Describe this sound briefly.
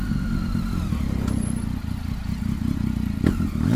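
Triumph Street Triple 675's inline three-cylinder engine running under way.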